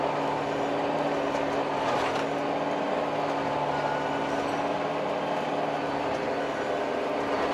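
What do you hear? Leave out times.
Kubota 75-horsepower tractor's diesel engine running steadily under load while pulling a 2.4 m rotary tiller, heard from inside the cab as a constant drone with a couple of faint clicks.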